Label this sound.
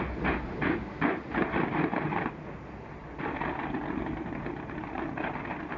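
fireworks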